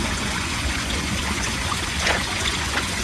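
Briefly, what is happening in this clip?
Fountain water trickling and splashing steadily, with a few faint ticks.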